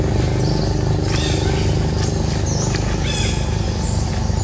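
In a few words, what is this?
animal call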